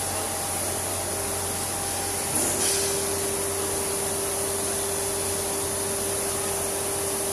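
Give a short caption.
Aluminium die casting machine running with a steady mechanical hum.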